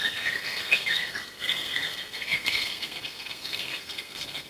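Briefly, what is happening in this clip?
Several songbirds singing at once in a riverside thicket, overlapping chirps and warbled phrases.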